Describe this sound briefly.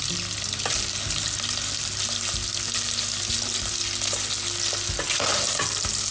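Diced bacon sizzling in sunflower oil in a stainless steel pot over gentle heat, stirred with a wooden spatula.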